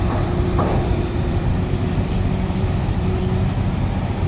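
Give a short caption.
Heavy truck diesel engine running steadily, with a constant drone and no revving.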